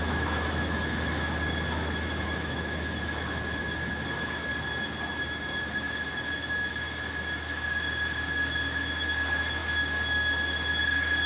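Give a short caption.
Newman PM-1600 high-speed planer matcher running in production with lumber feeding through. It makes a steady high whine over a low hum and a rough mechanical din.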